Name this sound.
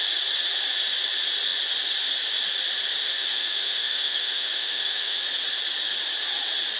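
insects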